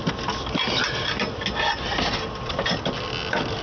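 Carbon-fibre firewall panel and plastic cowl trim knocking and clicking against each other as they are worked into place by hand. Irregular clicks and taps, with one sharper knock near the end.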